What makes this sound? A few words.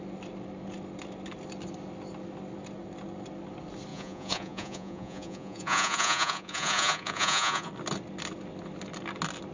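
LEGO bricks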